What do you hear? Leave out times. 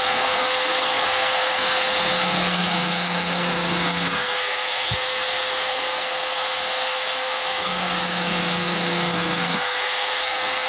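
Small electric angle grinder running with a steady high whine and a hissing grind as its disc works a knife.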